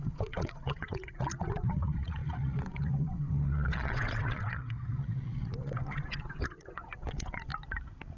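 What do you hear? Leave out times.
Underwater sound of a scuba diver's exhaled regulator bubbles, gurgling in repeated bursts over a steady low rumble of moving water.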